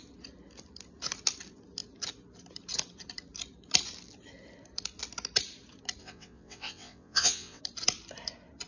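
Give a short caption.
Ferro rod scraped again and again with its striker.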